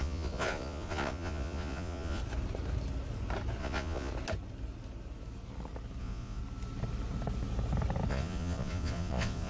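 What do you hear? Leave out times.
Plastic upper steering column cover being fitted and pressed into place.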